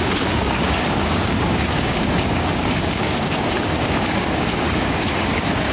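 Wind buffeting the microphone as a steady low rumble, over the continuous rush of breaking surf.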